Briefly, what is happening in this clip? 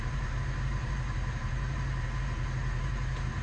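A 1996 bucket truck's engine running steadily at idle: an even, deep drone with a faint steady high tone above it.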